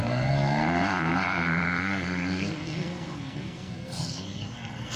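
Motocross bike engine revving hard through a corner, its pitch climbing and wavering as the throttle is worked, loudest in the first few seconds. It then falls back, and other race bikes sound farther off.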